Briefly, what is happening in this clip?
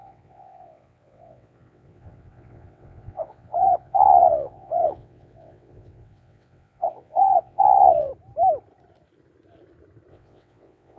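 Spotted dove cooing.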